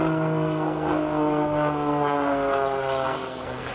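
Aerobatic biplane's propeller engine running at high power. It is a loud, steady drone whose pitch falls gradually, with a clear drop about two and a half seconds in.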